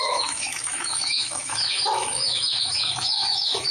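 Small birds chirping in short, repeated downward chirps, which quicken into a rapid run in the second half, with a few brief whistled notes. A faint, steady high-pitched tone runs underneath.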